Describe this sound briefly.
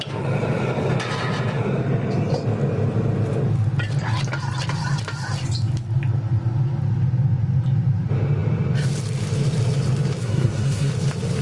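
Food sizzling as it is stir-fried in a hot wok in a Chinese-restaurant kitchen, with a steady low roar underneath and scattered clicks of utensils against the pan.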